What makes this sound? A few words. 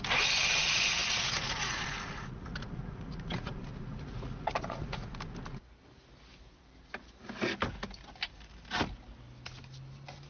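electric screwdriver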